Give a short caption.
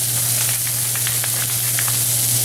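Diced green bell pepper sautéing in a hot pan.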